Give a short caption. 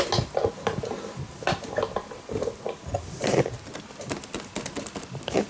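Scattered small clicks and taps of an N-gauge model train car's plastic parts and its power controller being handled, with a few sharper knocks among them.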